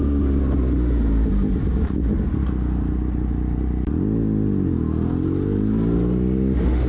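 Motorcycle engine running under way, its revs dipping and climbing again around the middle, then rising steadily near the end as it accelerates.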